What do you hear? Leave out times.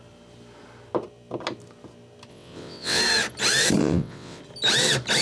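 Cordless drill driving a screw through a wooden board into a drywall wall anchor. After a few light clicks.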